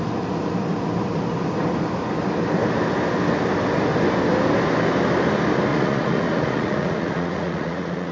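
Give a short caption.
Steady running noise of a JR Shikoku 2700 series diesel limited express heard inside the passenger car.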